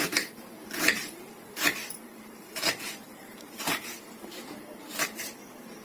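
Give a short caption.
Knife chopping an onion into small pieces.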